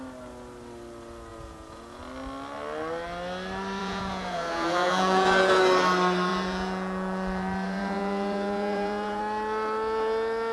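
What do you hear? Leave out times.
Engine of an RC Phoenix Edge 540 model aerobatic plane with a can muffler, buzzing steadily in flight with the pitch rising and falling as the throttle changes.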